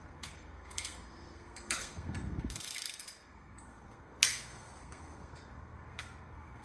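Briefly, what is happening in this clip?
Ratchet and long breaker bar on cylinder head bolts: scattered ratchet clicks and metallic clinks as the socket goes onto bolt after bolt for the 90-degree angle-tightening step, with a few dull thuds in between.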